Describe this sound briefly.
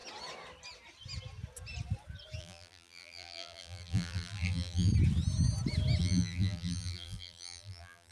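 Common babbler nestlings begging with rapid, high-pitched chirps as the parent feeds them.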